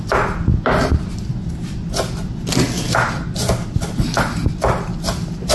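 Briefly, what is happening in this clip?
Kitchen knife chopping onion on a wooden cutting board.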